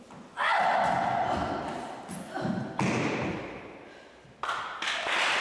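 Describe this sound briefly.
Loud thuds of bodies, hands and feet hitting the studio floor during a choreographed stage-combat fight, about five hits, each ringing on in the bare hall, with the performers' voices mixed in.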